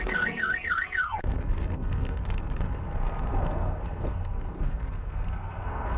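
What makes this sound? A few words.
car alarm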